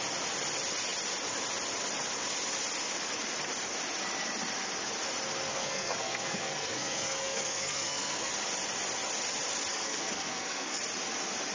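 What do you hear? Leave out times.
Glass lid edge grinding machine running: grinding wheels working the edges of glass lids under coolant water, giving a steady hiss of motor, abrasion and water, with faint whining tones coming and going.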